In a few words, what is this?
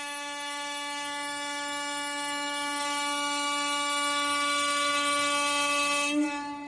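train horn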